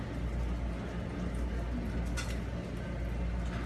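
Steady low mechanical hum under a noisy background, with a couple of brief clicks about two and a half seconds in and near the end.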